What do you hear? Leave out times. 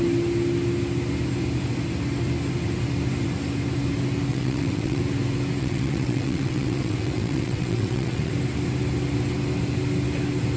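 Airliner engines running at takeoff power, heard from inside the cabin.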